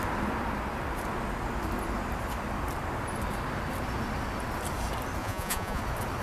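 Steady car-park background noise with a faint hum of traffic, and a few light clicks and rattles in the second half.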